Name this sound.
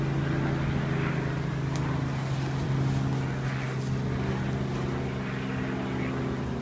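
airsoft gun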